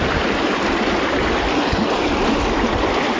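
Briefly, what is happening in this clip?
Pond water rushing out through a channel cut in the pond bank, a steady noise of flowing water.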